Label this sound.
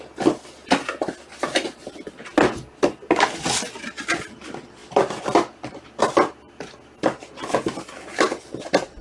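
card pack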